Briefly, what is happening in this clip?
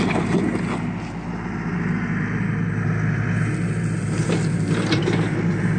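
John Deere 60G compact excavator's diesel engine running steadily, swelling louder several times as the hydraulics take load. Over it the bucket scrapes and crunches through soil, with occasional knocks.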